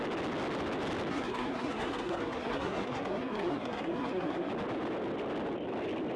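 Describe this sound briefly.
Steady, loud running noise of a vehicle travelling a rough dirt road, heard from on board, with wind buffeting the microphone.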